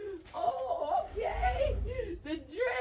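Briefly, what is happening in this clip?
Voices exclaiming and laughing, with no clear words.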